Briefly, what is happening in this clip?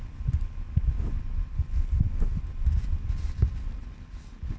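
Domestic cat purring close to the microphone: a low throbbing rumble with irregular soft thumps.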